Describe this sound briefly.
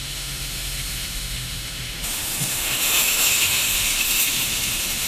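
Food slices sizzling in a wok-style pan over a wood campfire.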